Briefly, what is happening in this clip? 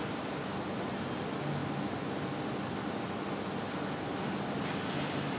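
Steady, fairly loud rushing noise with a faint low hum under it, and a few faint clicks.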